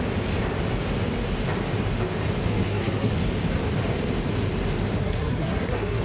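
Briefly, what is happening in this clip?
A New York City subway train pulling into an underground station, its wheels rumbling steadily on the rails.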